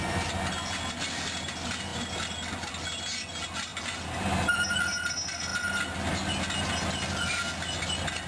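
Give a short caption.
Heavy construction machinery running: the diesel engines of a SANY rotary drilling rig and a Komatsu PC200 excavator give a loud, steady low hum.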